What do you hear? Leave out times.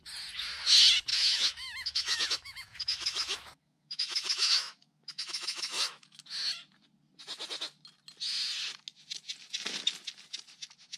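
Great bowerbirds giving harsh, rasping hissing calls at the bower, one after another in a long series of short calls, during the male's courtship display.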